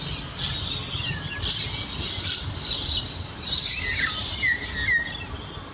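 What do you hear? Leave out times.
Dawn chorus of several birds chirping and calling.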